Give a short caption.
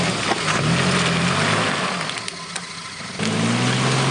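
Mitsubishi Pajero Sport SUV's engine revving under load as it churns through deep mud, its pitch climbing and falling in long swells.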